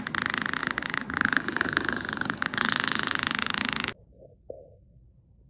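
A domestic cat being stroked on the head makes a continuous raspy, rattling vocal sound with its mouth open. The sound cuts off suddenly a little over three and a half seconds in.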